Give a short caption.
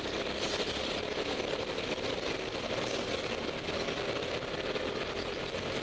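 Go-kart engine running hard around the track, its pitch rising and falling with the throttle, with other karts' engines close by and brief high squeals now and then.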